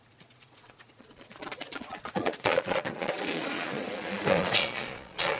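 A large thin steel sheet being handled and laid across sawhorses, flexing and rattling with clanks and knocks. A brief metallic ring comes about four and a half seconds in. The handling starts about one and a half seconds in, after a low steady hum.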